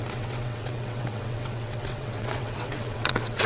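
Fingers handling a motorcycle helmet's plastic visor and the vinyl shade on it: faint taps, then a couple of sharp clicks and a brief rubbing noise near the end, over a steady low hum.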